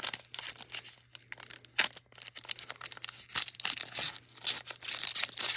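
Foil wrapper of a Panini Donruss basketball card pack being torn open and peeled back by gloved hands: a run of crackling, crinkling rips.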